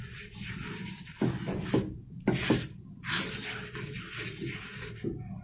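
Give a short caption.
Silicone spatula stirring chocolate powder, margarine and milk in a nonstick pan: soft scraping and swishing.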